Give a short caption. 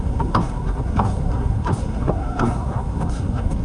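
Ratchet wrench clicking in short, irregular runs while exhaust bolts are worked from under a car, with a few sharper metal knocks mixed in.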